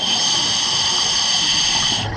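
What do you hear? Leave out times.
Scuba diver breathing through a regulator underwater.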